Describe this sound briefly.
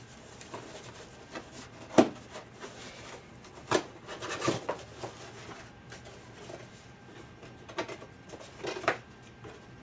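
Cardboard box being handled and worked on by hand: scattered sharp knocks, taps and scrapes of cardboard, irregular and spread throughout.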